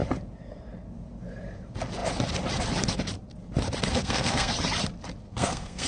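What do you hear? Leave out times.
A wet pencil case being scrubbed by hand to work the soap out.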